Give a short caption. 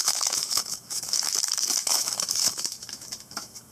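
Foil wrapper of a trading-card pack crinkling and tearing as it is ripped open by hand.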